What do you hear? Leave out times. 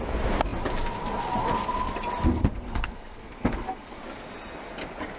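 Car crash-test impact.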